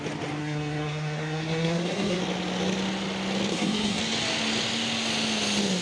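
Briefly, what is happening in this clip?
Super stock diesel Dodge Ram pulling truck making a full pull.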